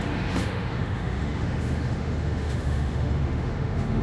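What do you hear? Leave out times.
Steady low rumble of passing road traffic.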